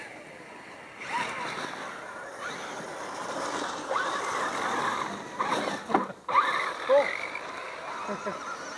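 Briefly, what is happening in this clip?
Radio-controlled scale crawler trucks driving over loose gravel: electric motors whining up and down in pitch, with tyres crunching the stones.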